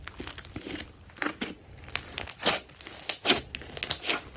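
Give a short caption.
Glossy slime being squeezed, stretched and kneaded by hand, giving irregular sharp pops and crackles.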